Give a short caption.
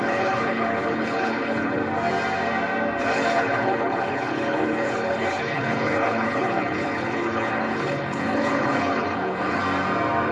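Several church bells ringing together in a continuous peal, many overlapping tones at different pitches, loud and steady.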